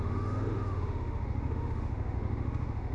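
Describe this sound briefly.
Suzuki V-Strom motorcycle engine running as the bike rides slowly along a street.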